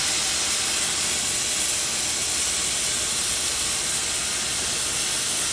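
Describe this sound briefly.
MIG welding arc on a robotic welder running .045 in 70C-6LS metal-core wire at about 262 A and 26.2 V with a 25° pull (drag) angle.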